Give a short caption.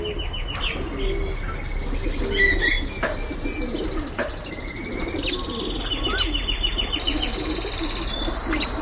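A room of caged pet birds, budgerigars among them, singing and chirping without pause. Rapid trills and warbling phrases overlap one another.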